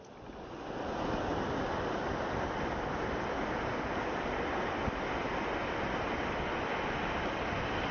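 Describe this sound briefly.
Breaking surf and whitewater rushing around a sea kayak, with wind buffeting the camera microphone.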